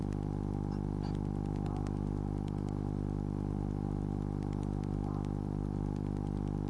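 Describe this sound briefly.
Steady electrical hum from a nest-box camera's microphone, made of many even tones.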